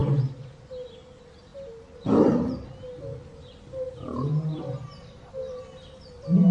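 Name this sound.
big cat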